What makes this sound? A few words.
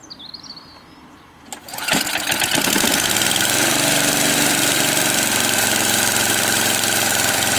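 lawn mower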